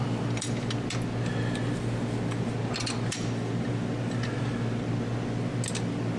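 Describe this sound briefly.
Scattered light metallic clicks and clinks of hand tools on the rocker gear of a Paccar MX-13 diesel during a valve lash adjustment, over a steady low hum.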